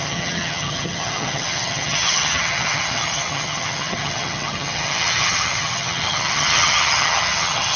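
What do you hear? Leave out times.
Airbus A320-family jet airliner taxiing with its turbofan engines running.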